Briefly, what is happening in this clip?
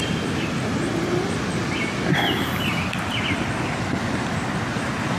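Outdoor ambience.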